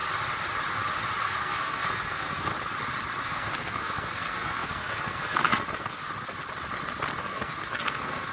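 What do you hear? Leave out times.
Steady running noise of a motor boat underway, mixed with wind buffeting the microphone.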